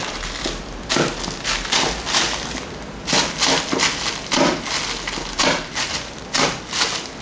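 A cat's claws and paws tapping and scrabbling on a tiled floor as it wrestles a plush toy: a dozen or so irregular sharp clicks, the loudest coming about four and five seconds in.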